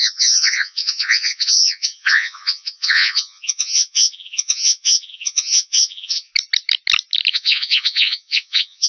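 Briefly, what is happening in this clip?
Swiftlet lure call.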